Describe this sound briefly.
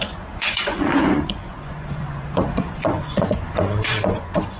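Cleaver chopping a stewed pork leg: a series of sharp, uneven chops.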